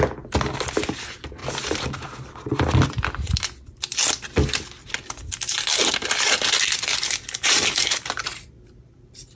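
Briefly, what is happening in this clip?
Paper and plastic packaging of a MacBook Pro box being handled.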